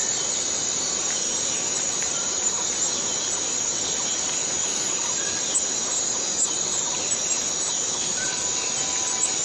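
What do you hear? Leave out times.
Rainforest cicadas singing in a continuous, steady high-pitched drone, with a few brief sharp clicks scattered through.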